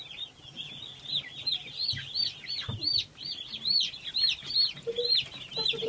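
A large brood of day-old chicks peeping all together: a dense chorus of short, high calls, each rising and then falling, overlapping continuously.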